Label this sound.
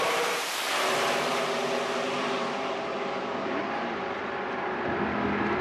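dragster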